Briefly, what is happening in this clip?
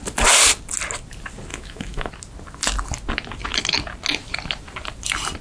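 Close-miked chewing and wet mouth sounds of someone eating soft chocolate sponge cake with whipped cream: a steady stream of short smacks and clicks.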